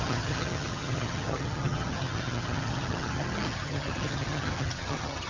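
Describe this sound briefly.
A small open boat's engine runs with a steady low hum while water splashes along the hull and wind buffets the microphone.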